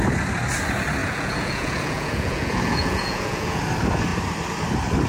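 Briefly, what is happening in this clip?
Road traffic passing on the street beside the sidewalk, including a large truck's engine, with a steady rumble throughout.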